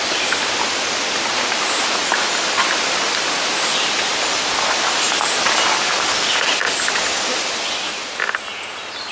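Outdoor ambience: a steady hiss with a short, high chirp repeating about every second and a half. A few light clicks, the sharpest about two-thirds of the way through. The hiss drops away near the end.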